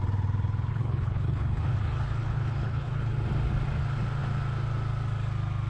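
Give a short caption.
Motorcycle engine running steadily while riding, with a pulsing exhaust and a faint whine.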